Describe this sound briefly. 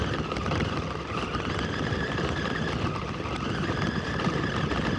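RC car driving at speed.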